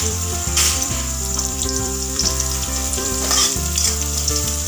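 Cumin seeds, green chilli and ginger sizzling and crackling in hot oil in a kadhai while being stirred with a slotted spoon. Underneath runs a low hum that changes pitch in steps every second or so.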